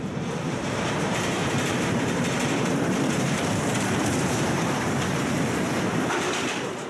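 A Togo Ultra Twister roller coaster train running along the steel track overhead, a loud, steady rattle that grows louder about half a second in and cuts off sharply at the end.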